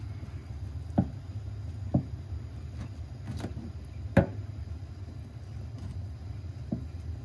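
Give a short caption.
A kitchen knife cutting up a scorpionfish on a wooden cutting board: scattered short knocks and scrapes as the blade cuts through the fish and strikes the board, over a steady low hum.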